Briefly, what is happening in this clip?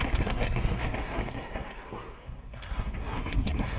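Downhill mountain bike riding fast over a loose, rocky trail: tyres rolling over stones and the bike rattling, with wind on the microphone.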